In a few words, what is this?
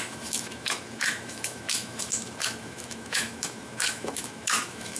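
slime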